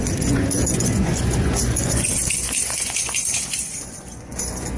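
Light metal jingling and clinking from small hardware moving as the walker and dog go along, irregular, softening briefly about four seconds in.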